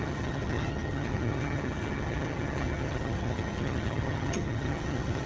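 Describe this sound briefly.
IS-3 heavy tank's V12 diesel engine running steadily as the tank creeps forward on the transporter trailer: a deep, even drone.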